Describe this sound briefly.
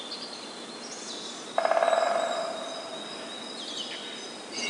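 Several small birds chirping and singing.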